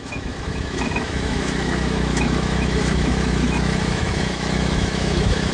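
Small engine running steadily, driving a machine that sugarcane stalks are being fed through; its hum strengthens about a second in, with a few light clicks.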